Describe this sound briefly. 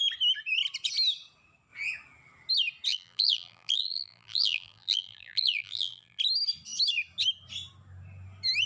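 Oriental magpie-robin singing loudly in repeated short bursts of rapid, high notes with brief pauses between phrases.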